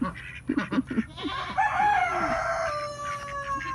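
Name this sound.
rooster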